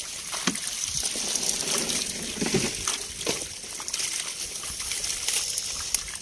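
Many small fish flapping and splashing in shallow water trapped in a fishing net, with hands sloshing through the water and wet leaves; a busy scatter of small splashes and pats over a steady trickling hiss.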